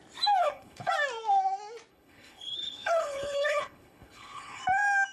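Pit bull–type dog whining: four high, drawn-out cries, the longest about a second, most sliding down in pitch.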